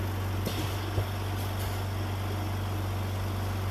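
Oxy Star 5 LPM oxygen concentrator running at a 5 litre flow setting, giving a steady low hum from its compressor. A couple of light knocks come in the first second or so.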